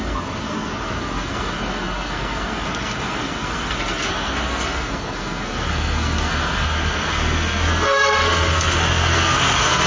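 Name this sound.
traffic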